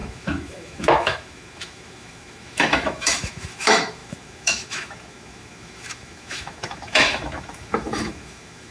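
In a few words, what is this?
frying pan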